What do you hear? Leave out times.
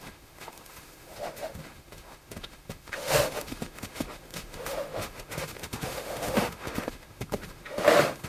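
Young horse cantering loose on sand: soft, rhythmic hoofbeats.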